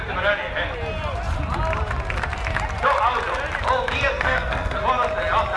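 Mostly speech: a man talking into a handheld microphone, with a steady low rumble underneath.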